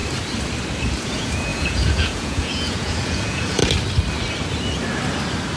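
One sharp knock about three and a half seconds in, over quiet outdoor background with a few faint high chirps.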